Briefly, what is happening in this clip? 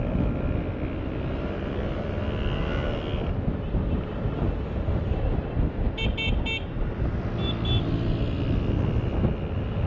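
Motor scooter engines running on the road, rising and falling with the throttle.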